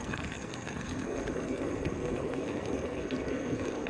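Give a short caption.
InMotion V10F electric unicycle rolling over pavement: a steady noise of tyre and motor with occasional clicks and rattles.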